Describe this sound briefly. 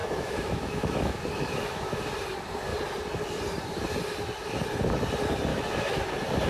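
Container freight trains passing.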